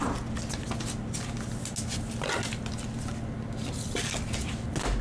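Trading card being slid into a clear plastic sleeve and rigid top loader by nitrile-gloved hands: a few short plastic rustles and scrapes, the loudest about two seconds in and near the end.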